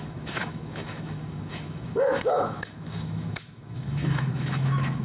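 A dog barks twice in quick succession, short barks about one and a half seconds in. Sharp plastic clicks sound now and then as paint pads are snapped under the plastic tabs of a paint-pad holder.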